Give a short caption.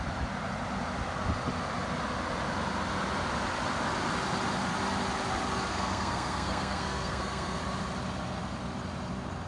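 2014 RoGator RG1300 self-propelled sprayer's diesel engine running as the machine drives across the yard.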